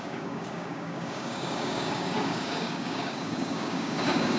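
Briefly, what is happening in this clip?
Handheld gas blowtorch flame running with a steady hiss while searing a fish fillet.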